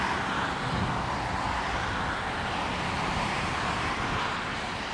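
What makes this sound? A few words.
jet airliner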